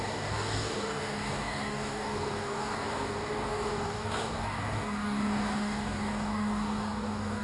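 Distant electric RC model C-47's twin counter-rotating propellers droning steadily over a faint hiss, the pitch shifting a little about half a second in and again about four and a half seconds in. A single brief click a little past the middle.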